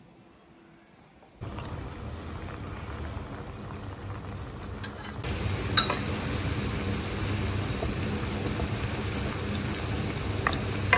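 Potato tuna balls deep-frying in hot oil: a steady sizzling and bubbling that starts about a second in and grows louder about five seconds in, with a few small pops.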